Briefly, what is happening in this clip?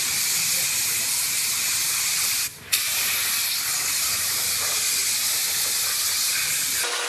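Steady compressed-air hiss of a paint spray gun spraying the panel.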